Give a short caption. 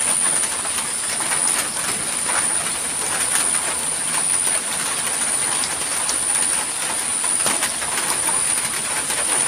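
Steady outdoor ambience.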